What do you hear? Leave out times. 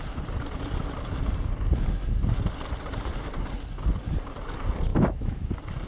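Wind buffeting the microphone of a camera riding on a mountain bike descending a dirt trail. Gusts swell and ease throughout, with tyre noise on the dirt and short knocks as the bike goes over bumps.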